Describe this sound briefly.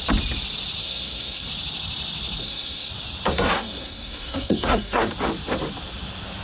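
Steady high-pitched drone of summer insects over a low rumble.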